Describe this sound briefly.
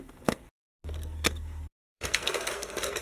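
Plastic toy trains and buses rolling along plastic track, a rapid irregular clicking and rattling of wheels and bodies, cut into short pieces with brief silent gaps.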